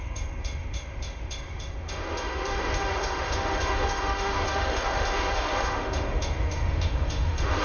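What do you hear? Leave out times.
Grade-crossing bell ringing steadily at the flashing crossing.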